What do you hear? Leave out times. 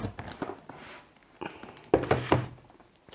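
Cardboard boxes and packaging being handled: rustling as items are lifted out of a shipping carton, with several thunks and knocks as small product boxes are set down on a table.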